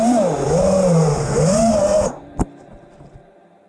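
FPV racing quadcopter's brushless motors and props whining, the pitch swelling and dipping with the throttle. The whine cuts off abruptly a little past halfway, followed by a single sharp knock as the quad comes down in the grass.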